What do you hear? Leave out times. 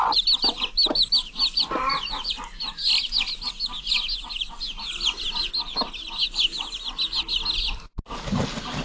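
A flock of baby chicks peeping: many rapid, high-pitched cheeps overlapping, with a few lower, louder calls among them.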